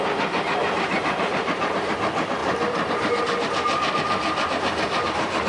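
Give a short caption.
Steam train running.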